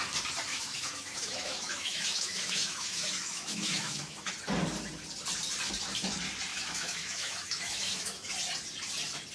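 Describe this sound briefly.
A steady rushing, water-like noise.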